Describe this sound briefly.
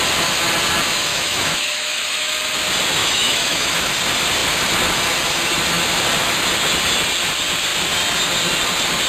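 Angle grinder grinding the steel frame: a loud, steady hiss of abrasive disc on metal.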